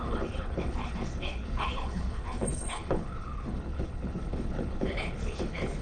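Commuter train running: a steady low rumble of wheels on rails heard inside the car, under an onboard announcement in Japanese.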